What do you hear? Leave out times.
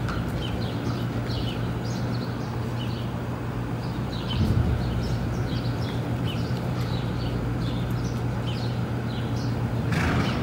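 Small birds chirping over and over in short high notes above a steady low hum, with faint horse hoofbeats on sand footing.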